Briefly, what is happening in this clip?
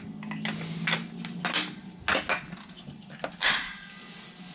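Irregular sharp metal clinks and knocks from a lever-type tube bender and copper refrigerant tubing being handled and bent.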